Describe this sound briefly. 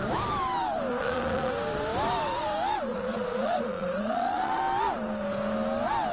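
Brushless motors of a 5-inch freestyle FPV quadcopter whining in flight, several pitches together rising and falling quickly as the throttle is punched and eased through dives and turns.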